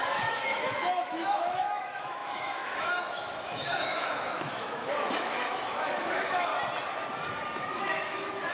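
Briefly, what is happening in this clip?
A basketball dribbling and bouncing on a hardwood gym floor during play, under steady chatter and shouts from players and spectators, echoing in a large hall.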